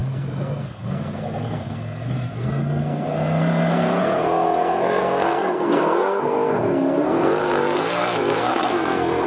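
Formula Offroad hillclimb buggy's engine revving hard on a steep sand climb. It runs steadily at first, then rises in pitch and gets louder about three seconds in, and swings quickly up and down as the driver works the throttle.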